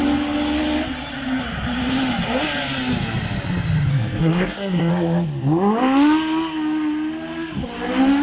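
Legends race car's Yamaha four-cylinder motorcycle engine at full effort on a hillclimb. The engine note falls as the car slows into a hairpin, then revs climb steeply out of the bend about five and a half seconds in, with a quick gear change near the end.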